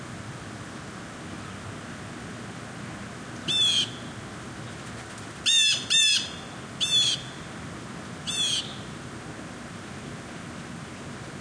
210913 Blue Jay, calls many, close, urban backyard, TORONTO 9am
Blue Jay calls, backyard, urban residential, Toronto. Roof mounted CS-10EM mics.